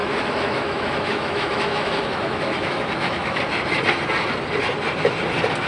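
Decorated truck (dekotora) driving slowly in, a steady running noise with a few short clatters from about three and a half seconds in.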